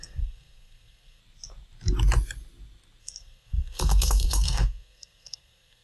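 Computer keyboard typing in two quick bursts of keystrokes, the second longer and louder, with a few single mouse clicks between them.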